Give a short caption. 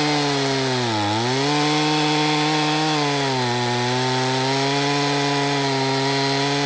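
Stihl MS362 chainsaw running at full throttle while ripping a log lengthwise on a chainsaw-mill jig, the chain cutting steadily through the wood.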